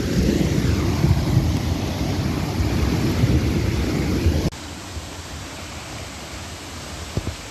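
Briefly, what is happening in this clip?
Storm noise.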